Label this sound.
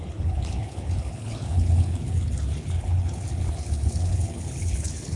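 water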